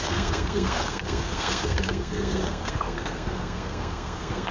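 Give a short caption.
Grass and leafy branches rustling and swishing as someone pushes through dense undergrowth, in a few short bursts over a steady low rumble.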